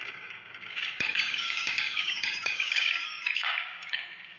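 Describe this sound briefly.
Marbles and wooden balls rolling and clattering down the wavy grooves of a wooden marble run, knocking against the wood and each other.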